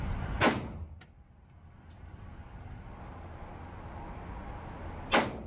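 Two handgun shots in an indoor range, one about half a second in and another near the end, each a sharp crack with a short echoing tail, over a steady low rumble.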